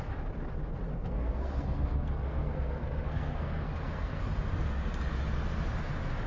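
Steady low rumble of a motor vehicle's engine, with a deeper hum growing stronger about one and a half seconds in.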